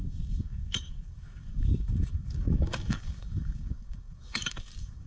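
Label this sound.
impacts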